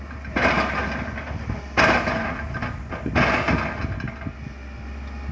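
Komatsu PC200 hydraulic excavator emptying a bucket of earth into a dump truck's steel bed: the soil pours in with three loud rushing bursts, over the steady low running of the excavator's diesel engine.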